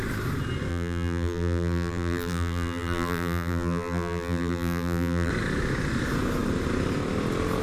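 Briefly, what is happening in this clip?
KTM motorcycles riding along, engines running steadily.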